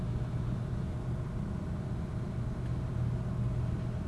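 Steady low background hum of room tone, with no distinct clicks or handling sounds.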